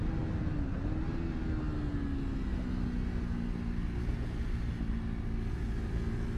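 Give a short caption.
A vehicle engine running hard at track speed. Its pitch climbs under acceleration and drops back at shifts and braking, several times over.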